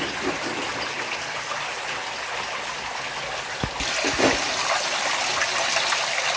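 Water rushing and splashing steadily, with a couple of low thumps about four seconds in.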